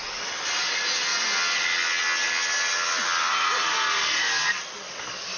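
Circular saw spinning up and cutting through a wooden board for about five seconds, the cut ending abruptly, then the blade winding down with a falling whine.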